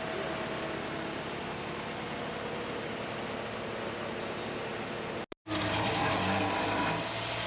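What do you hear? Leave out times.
Heavy diesel paving equipment running steadily.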